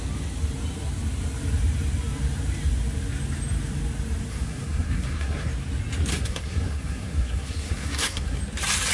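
A steady low rumble, over faint sizzling of a cheese corn dog in deep-fryer oil. A few sharp clicks come about two-thirds of the way in and again near the end.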